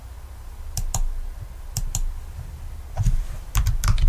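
Keystrokes on a computer keyboard: two pairs of separate clicks, then a quicker run of typing near the end.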